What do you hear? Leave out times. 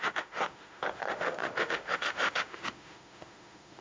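A small saw blade cutting through a foam pool noodle: quick back-and-forth scraping strokes in four bouts with short pauses between.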